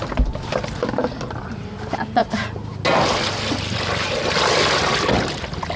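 A few light knocks and clinks of metal, then water poured from a bowl into a large stainless steel bowl of food, starting abruptly about halfway through and splashing on, louder near the end.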